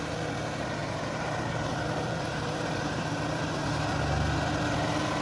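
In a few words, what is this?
tiller engine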